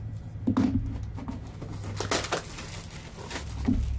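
Hands handling a trading card pack taken from a cardboard hobby box: the pack wrapper crinkles and rustles, with two short knocks of the pack and box against the table, about half a second in and again about three and a half seconds in.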